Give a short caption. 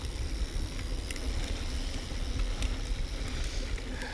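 Mountain bike riding along a dirt and mud trail: a steady low rumble of tyres and wind on the rider-mounted camera, with light clicks and rattles from the bike over the bumps.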